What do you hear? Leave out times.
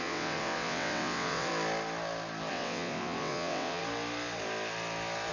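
War Bird burnout car's engine held at high revs while the rear tyres spin and smoke, the pitch wavering up and down continually.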